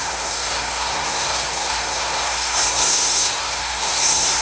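Bench belt sander running steadily while a piece of steel round stock is ground on it to take off rough edges. The steel is pressed to the belt twice, about three seconds in and again near the end, each time adding a louder, harsher, higher grinding.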